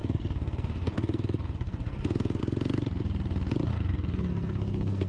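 Motorcycle engine running close by, its revs rising and falling several times as the throttle is worked.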